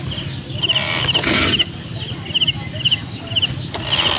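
A short chirping call of three or four quick notes repeats about twice a second, with a brief hiss about a second in and another near the end.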